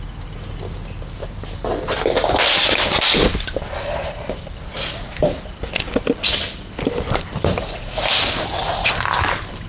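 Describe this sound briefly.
A cat playing with a roll of sticky tape on a wooden floor: scattered light clicks and knocks, with three longer bursts of rustling and scuffling.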